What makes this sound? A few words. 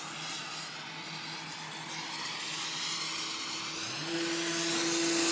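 motor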